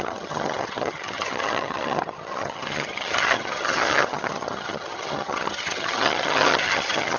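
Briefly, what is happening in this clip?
Heritage passenger train running, heard from an open carriage window.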